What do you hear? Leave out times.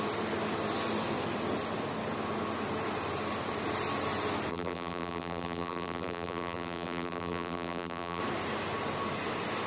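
Terex RH340B hydraulic mining shovel running: the loud, steady noise of its power units and hydraulics, with a thin steady whine in it.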